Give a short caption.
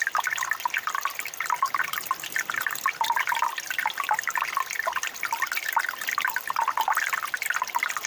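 Shallow stream water trickling over rocks, a steady run of small bubbling splashes.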